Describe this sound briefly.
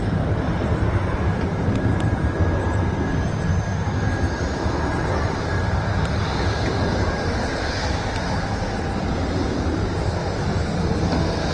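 Steady jet noise from a Boeing 737-800's CFM56-7B engines as the airliner climbs away after takeoff.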